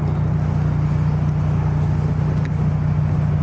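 A steady low motor hum with a constant hiss over it.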